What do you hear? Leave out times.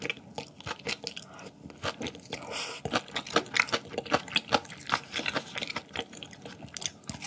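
Close-miked chewing and eating mouth sounds: a dense, continuous stream of small clicks and crunches, with a few longer noisy swells.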